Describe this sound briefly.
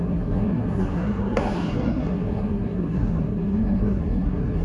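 A steady low hum over an even rushing background noise.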